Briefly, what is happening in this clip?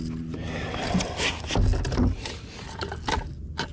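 Knocks, rattles and scrapes of handling on a boat deck as a just-landed largemouth bass is taken out of the landing net, over a steady low hum.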